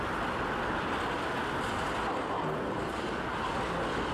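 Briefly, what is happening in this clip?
Electric trams running on street track.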